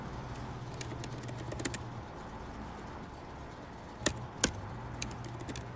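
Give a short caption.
Typing on a keyboard.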